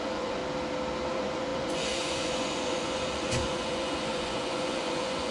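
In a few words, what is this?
welding arc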